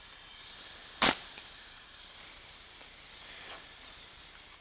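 A Daisy Pumpmaster 760 BB gun, modified to run on compressed air from a hose at 90 psi, fires once with a sharp pop about a second in. A high hiss of air follows and cuts off suddenly near the end.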